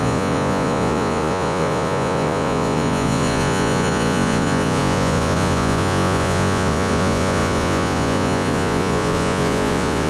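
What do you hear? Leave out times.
Snack pellet extrusion line running: a loud, steady machine hum from its motors and fans.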